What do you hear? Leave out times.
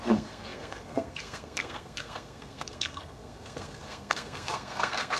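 Dry Lucky Charms cereal, oat pieces and hard marshmallows, crunched and chewed by mouth in several separate bouts of crunching.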